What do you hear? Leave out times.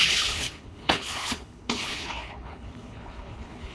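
Wide plastic paint-trimmer used as a squeegee, scraping over adhesive vinyl wrap in repeated strokes with pauses between them. It is pressing the vinyl down onto the plywood board and pushing out air bubbles.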